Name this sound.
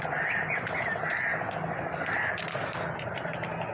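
crow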